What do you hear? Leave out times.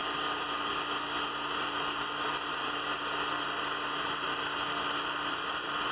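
Timberking 2000 band sawmill running steadily, its engine and band blade sawing through an eastern white pine log.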